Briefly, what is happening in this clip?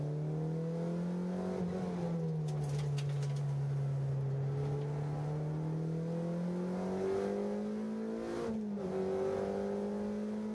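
A car engine heard from inside the cabin while being driven hard, its pitch rising under acceleration and falling off into the corners in long, repeated swells.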